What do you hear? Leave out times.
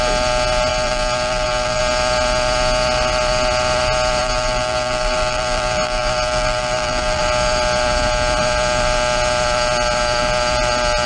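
YD100 100cc two-stroke motorized-bicycle engine running at a steady cruising throttle: an even drone that holds one pitch throughout.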